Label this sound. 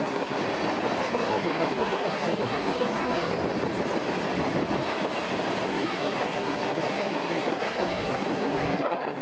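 freight train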